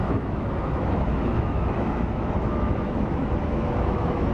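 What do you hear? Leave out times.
Keikyu New 1000 series electric train heard from inside the car.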